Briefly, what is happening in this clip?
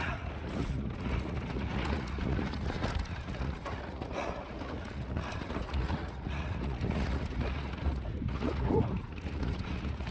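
Commencal Meta Power 29 electric mountain bike rolling fast down a dirt singletrack: steady tyre noise and wind on the microphone, broken by frequent knocks and rattles as the bike goes over the bumpy trail.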